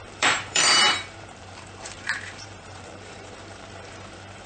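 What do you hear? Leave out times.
Eggs being cracked on the rim of a cooking pot: scattered sharp knocks and taps.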